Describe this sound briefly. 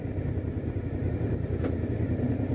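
Motorcycle engine pulling away and accelerating, with its pitch rising through the revs.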